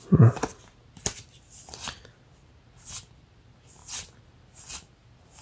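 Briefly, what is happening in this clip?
Magic.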